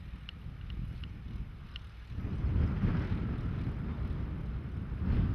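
Gusty wind buffeting the microphone over the low running of a distant Mahindra 475 DI diesel tractor pulling a cultivator through a dry field. The rumble swells about two seconds in and gusts again near the end.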